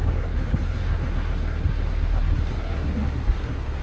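Vehicle driving slowly through floodwater on a street: a steady low engine and road rumble with water washing around the wheels.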